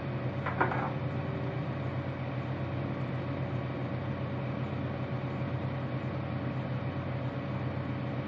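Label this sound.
semi truck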